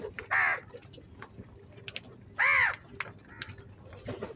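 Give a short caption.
House crows calling.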